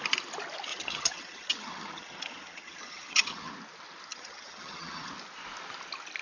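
Shallow stream water running and trickling around wading legs, with a few small clicks and taps of handling; the sharpest click comes about three seconds in.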